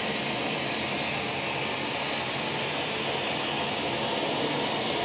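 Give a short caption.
Steady, even hiss of rushing air that does not change over the whole stretch.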